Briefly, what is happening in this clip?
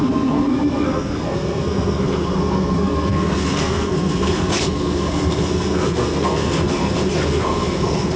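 Steady roar of a Boeing 777-200LR airliner cabin in flight, heard inside the lavatory.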